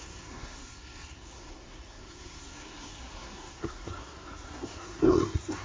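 A single short, loud animal call about five seconds in, over quiet outdoor background, with a few footsteps on dirt shortly before it.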